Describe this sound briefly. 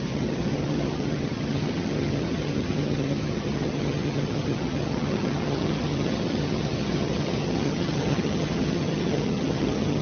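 Ocean surf and wind buffeting the microphone.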